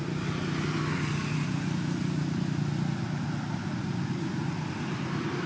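Low engine hum of a motor vehicle, swelling about half a second in and easing off near the end.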